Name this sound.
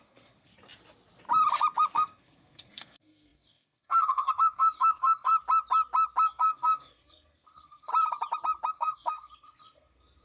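zebra dove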